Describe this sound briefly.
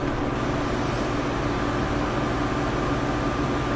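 Steady room tone: an even hiss under a constant low machine hum with a few faint held tones, like a fan running.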